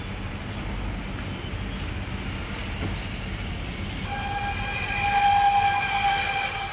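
A steady low rumble, then a horn-like tone of one pitch starts about four seconds in, swells to its loudest and fades near the end.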